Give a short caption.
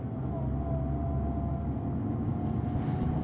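Caterpillar C9 diesel of a 2004 Neoplan AN459 articulated bus, heard from inside the cabin.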